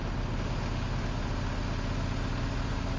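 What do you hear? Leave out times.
Diesel excavator engine running steadily while the boom is worked on hydraulics.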